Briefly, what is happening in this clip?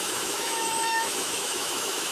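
Table-mounted router running steadily with a faint high whine, its 1/4-inch straight bit cutting box-joint slots in a wooden workpiece.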